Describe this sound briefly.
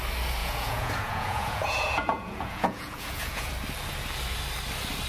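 Heavy cast-iron pot lid being handled on a grill.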